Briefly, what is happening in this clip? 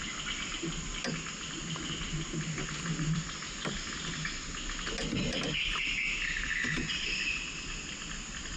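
Insects in riverside forest shrilling with a steady, high drone, mixed with scattered bird chirps.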